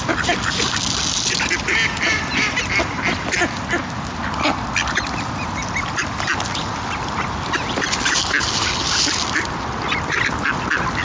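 Mallard ducks quacking in short, scattered calls, coming more often near the end.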